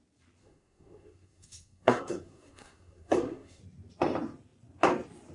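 Footsteps of ankle boots on a tiled floor, a sharp heel knock about every three-quarters of a second, starting about two seconds in. About five or six steps.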